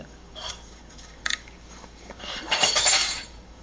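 Black stainless-steel travel mug being cleaned of dark residue by hand: a few light clicks and clinks, then a louder rubbing noise lasting about a second near the end.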